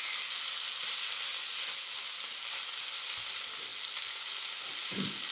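Streaky bacon rashers sizzling steadily as they fry in a frying pan.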